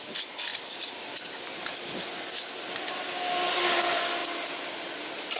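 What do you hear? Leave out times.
Small white landscape stones clattering and crunching around the foot of a metal mailbox post as they are set and pressed in with a shoe. There are many quick clicks throughout.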